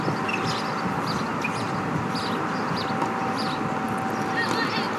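Steady outdoor background noise with a faint steady hum and short, scattered high chirps through it.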